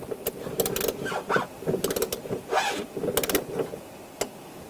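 Hand ratchet clicking in several short runs as a socket on an extension turns the radiator drain plug closed.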